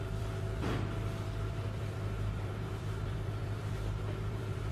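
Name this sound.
electrical hum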